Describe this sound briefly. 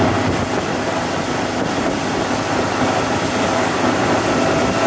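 Motorboat engine running steadily while towing, over a constant rush of wind and water.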